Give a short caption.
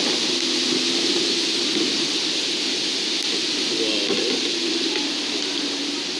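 Outdoor ambience: a steady hiss under a faint, indistinct murmur of distant voices, with a few scattered sharp clicks.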